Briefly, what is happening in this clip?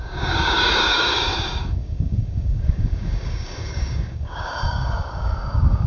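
A woman's deep, audible breathing during a yoga forward fold.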